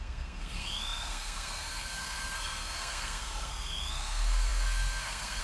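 Electric hand drill motor spinning up about half a second in to a steady high whine, dipping briefly and speeding up again around three and a half seconds in. A low rumble swells just after the dip.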